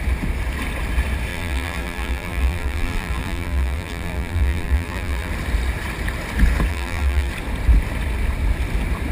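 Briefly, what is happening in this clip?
River water rushing and rippling around a plastic kayak as it runs down shallow gravel riffles, a steady wash with a few light splashes. Wind rumbles on the microphone underneath.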